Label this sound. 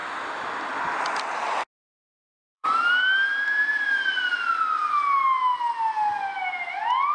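siren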